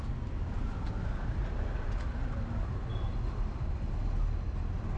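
Steady engine and road rumble from inside a slowly moving car.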